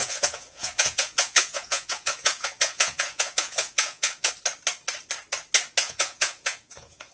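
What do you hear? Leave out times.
Wire whisk beating raw eggs in a plastic bowl.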